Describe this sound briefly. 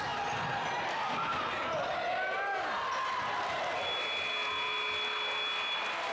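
Basketball game in a school gym: crowd voices and shouts over the ball bouncing on the hardwood court.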